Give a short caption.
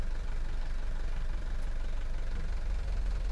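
Diesel engine of a loaded dump truck running steadily at low revs as the truck creeps forward.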